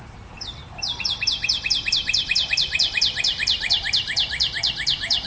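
A rapid, even run of high chirps, about eight a second, each sweeping down in pitch, like a small bird's trill. It starts about half a second in and runs on to the end, over a faint steady hiss.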